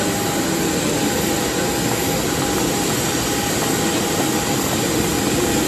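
Steady jet aircraft noise on an airport apron: an even rushing hum with a faint high steady tone over it.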